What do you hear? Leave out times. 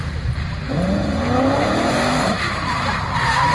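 Ford BA Falcon XR8's 5.4-litre V8, breathing through 4-into-1 extractors and a twin exhaust, revving up and down over and over as the manual car drifts in first gear.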